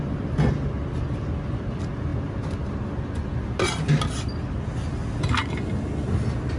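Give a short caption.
Chinese cleaver knocking on a white plastic cutting board: about eight scattered chops and taps at irregular intervals, over a steady low rumble.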